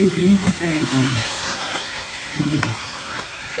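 A man's voice speaking in two short bursts, over the steady noise of radio-controlled off-road buggies racing on a dirt track.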